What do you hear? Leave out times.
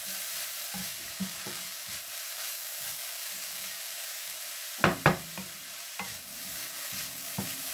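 Chicken and shredded vegetables sizzling in a non-stick wok while a wooden spoon stirs and scrapes through them.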